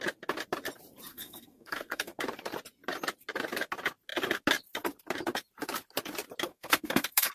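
Irregular clicks, taps and scrapes of hands working at the plastic back cover of a TCL LED TV, loosening it before it is opened.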